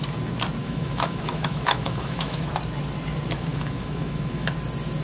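Irregular light clicks and taps, about a dozen spread unevenly, over a steady low hum.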